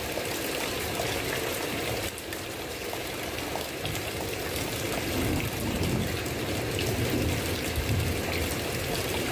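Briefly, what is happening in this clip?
Heavy rain falling steadily, with low rumbles of thunder swelling and fading a few times.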